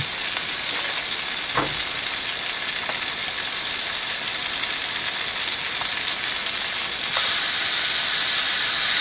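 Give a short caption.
Flour-dredged mushrooms frying in butter in an electric skillet.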